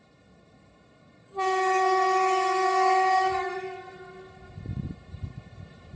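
Horn of an approaching express train's locomotive: one long, steady blast of about two and a half seconds, starting about one and a half seconds in and fading away at the end.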